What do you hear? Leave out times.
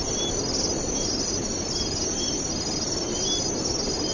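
A steady chorus of insects chirping: several overlapping high-pitched pulsing trills with short chirps repeating at an even pace, over a low background rumble.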